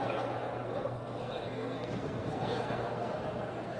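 Indistinct shouts and calls of players echoing in a large indoor sports hall, over the steady din of the game.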